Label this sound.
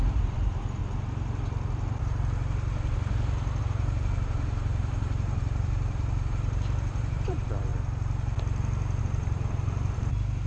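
motorcycle engine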